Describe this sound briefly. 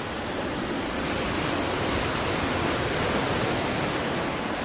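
Sea surf washing through shallow water.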